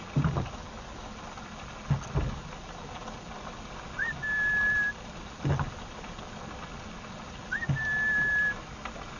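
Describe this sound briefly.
Water slapping and knocking against the hull of a small boat adrift on the sea, in irregular thuds and splashes. Short high whistles come in pairs a few times, each a quick upward flick into a held note.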